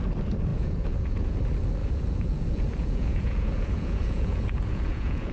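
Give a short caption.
Wind buffeting the microphone of a mountain bike rider's action camera while riding at speed: a loud, steady rumble mixed with the rolling noise of the bike's tyres on pavement, gravel and grass trail.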